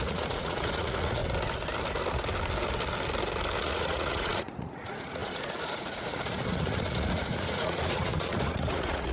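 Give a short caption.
Small remote-control toy car driving across rough tarmac.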